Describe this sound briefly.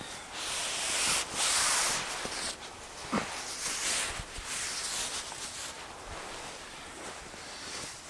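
Nylon hammock and sleeping-bag fabric rustling in swells as a person shifts and settles inside the hammock.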